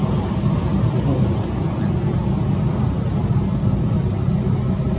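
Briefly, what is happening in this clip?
Steady outdoor background: a low rumble like distant traffic under a constant thin, high-pitched whine.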